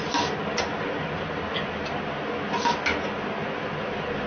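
A steel spoon clinking against stainless-steel bowls while boiled beans are spooned from one bowl into another: about four light clinks, two early and two a little past the middle, over a faint steady hum.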